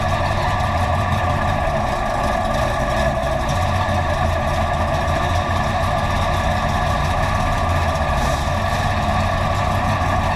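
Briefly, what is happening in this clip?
BriSCA F1 stock cars' V8 engines running, a loud continuous engine noise.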